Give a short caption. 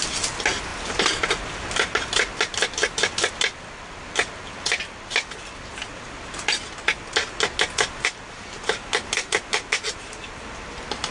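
Kitchen knife chopping garlic and onion on a wooden cutting board.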